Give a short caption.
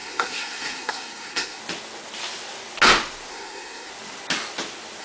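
Light taps and small handling clicks as a knee reflex is tested.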